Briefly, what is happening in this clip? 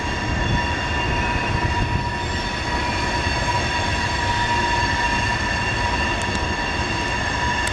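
Covered hopper cars of a mixed freight train rolling past on a curve: a steady, loud rumble of wheels on rail with a continuous high-pitched squeal from wheel flanges grinding through the turn.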